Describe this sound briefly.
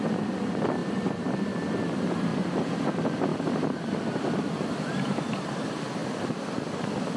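Triple Mercury 600 hp V12 Verado outboards running at speed, a steady engine drone mixed with the rush of the wake and spray.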